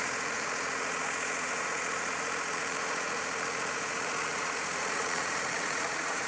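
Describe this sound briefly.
Air-cooled three-cylinder diesel engine of an engine-driven centrifugal pump set running steadily.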